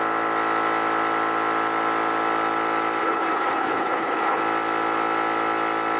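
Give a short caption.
21-gallon Central Pneumatic air compressor running steadily, pumping up its tank as pressure climbs past 100 psi toward the newly raised pressure-switch cut-out of about 115 psi.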